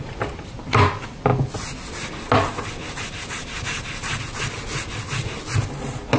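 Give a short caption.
Handling noises from a small plastic-framed whiteboard and marker on a table: a few sharp knocks and taps.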